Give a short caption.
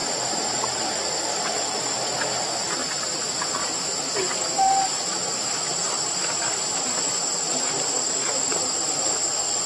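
Steady high-pitched chorus of insects droning without a break.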